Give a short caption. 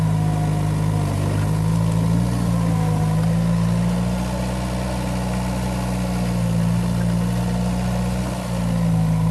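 2002 Bobcat T190 track loader's Kubota four-cylinder turbo diesel engine running steadily at working speed. Its note sags briefly several times as the machine works at the gravel pile.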